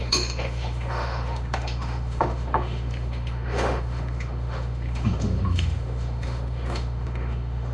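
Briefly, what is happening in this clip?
People eating at a table: scattered light clicks of chopsticks against bowls and dishes over a steady low hum.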